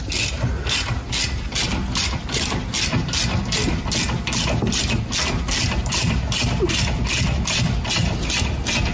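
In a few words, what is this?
ratchet wrench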